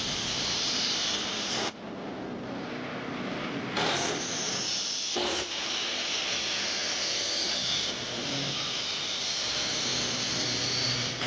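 Table saw running and ripping pine boards, a loud steady whine and rush of the blade through the wood. The sound jumps abruptly a few times.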